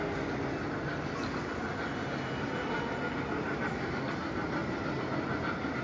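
A small trackless kiddie train drives past along a shopping-mall concourse, giving a steady running noise with a faint whine, over the mall's background hubbub.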